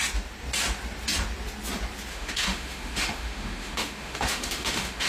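Rolling pin working cookie dough on a silicone mat over a wooden table, with a few light, irregular clicks and knocks as it rolls and bumps.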